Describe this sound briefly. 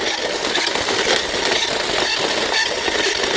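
A toy's small electric motor and plastic gears driven at high voltage, running fast with a dense rattling clatter.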